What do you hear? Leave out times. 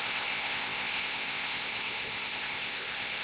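Band sawmill running, its blade cutting lengthwise through mahogany: a loud, steady machine noise with a strong high-pitched whine.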